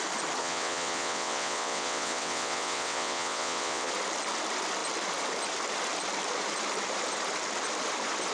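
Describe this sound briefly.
Small forest brook rushing and babbling over stones as it pours into a pond, a steady, even rush of running water.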